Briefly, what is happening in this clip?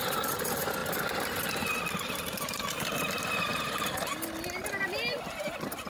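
Battery-powered ride-on toy jeep running.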